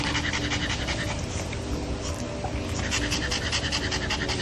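Maltese dog panting rapidly and rhythmically with its mouth open.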